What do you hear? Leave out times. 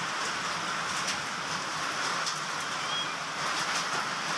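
Heavy rain pouring steadily in a storm, with scattered sharp ticks of drops striking hard surfaces.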